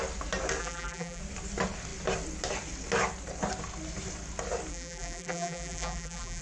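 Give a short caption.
Spatula stirring and tossing fried mutton pieces with onion and capsicum in sauce in a non-stick frying pan.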